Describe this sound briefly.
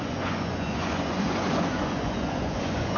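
Lagoon water sloshing and splashing against stone steps, with a few sharper slaps and a steady low hum underneath.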